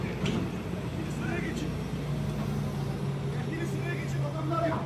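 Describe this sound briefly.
An engine running steadily, with people's voices and calls over it.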